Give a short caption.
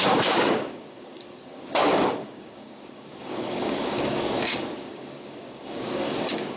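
9mm Beretta 92A1 pistol fired in rapid succession in a concrete indoor range lane.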